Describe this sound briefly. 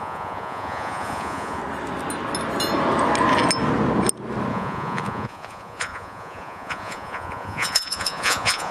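Light metallic clinks and taps of chain-link fence fittings and tie wires being handled against a galvanized steel post.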